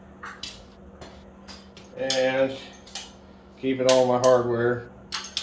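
Loose steel bolts clinking against a small round metal parts tray, several sharp separate clicks and rattles, between a few spoken words.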